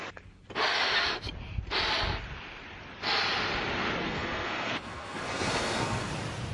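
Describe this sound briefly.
Surf washing up a sandy beach.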